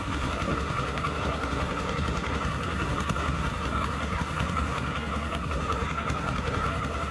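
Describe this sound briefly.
Kubota tractor's diesel engine running steadily while plowing.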